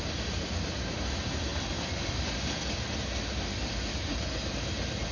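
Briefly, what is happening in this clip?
Canadian Pacific freight train passing close by.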